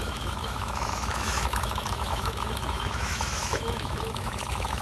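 Steady low rumble and splashing water noise around a fishing boat, with a baitcasting reel being cranked as a hooked fish is wound up to the surface.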